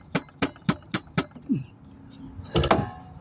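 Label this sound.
hand tools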